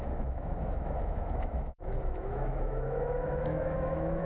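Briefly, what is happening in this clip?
An off-road 4x4's engine pulls hard as the vehicle wades through deep water, with water rushing and splashing against the body.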